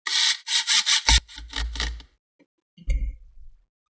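A hand rubbing back and forth over a laptop's metal bottom cover: a quick run of scrubbing strokes with a dull thump about a second in, then one shorter rub near the end.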